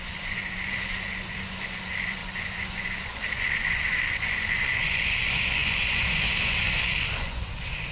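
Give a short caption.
Jet ski engine running steadily at speed, a constant low drone with the rush of water spray and wind over the mounted camera.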